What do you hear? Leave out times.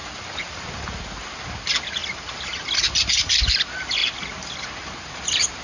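A flock of budgerigars chirping and chattering, a steady run of short high calls.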